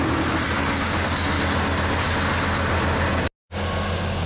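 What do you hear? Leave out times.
Tree chipper engine running loud and steady.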